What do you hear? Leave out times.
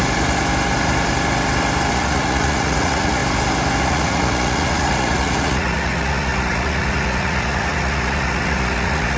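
Engines of parked emergency vehicles idling: a steady low hum.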